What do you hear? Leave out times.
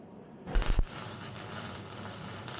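MIG welder arc crackling and hissing on car body steel in three separate welds.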